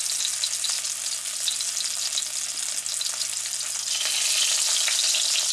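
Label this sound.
frying oil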